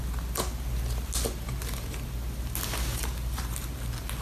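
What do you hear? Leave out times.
Hands squishing and kneading a butter slime with Daiso clay and glitter worked in, giving faint, irregular sticky clicks and crackles, with a low steady hum underneath.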